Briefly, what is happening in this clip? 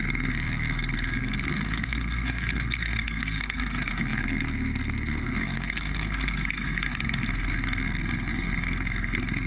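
BBV2+2 hovercraft's engine and fan running steadily under way, a loud drone.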